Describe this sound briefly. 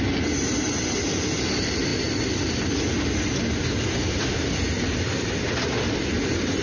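Freight train of open box wagons rolling past on the rails.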